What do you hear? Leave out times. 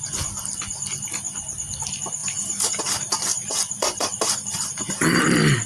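Fingers scraping and tapping a stainless steel plate.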